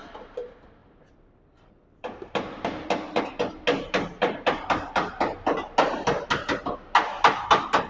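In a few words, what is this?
hammer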